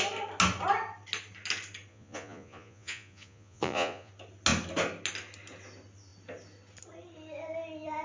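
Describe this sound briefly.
Irregular sharp clicks and metal knocks as an aluminium pot and gas stove are handled.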